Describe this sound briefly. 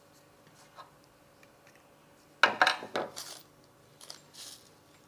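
Small hard plastic camera-mount parts clicking and knocking as they are handled and pushed together.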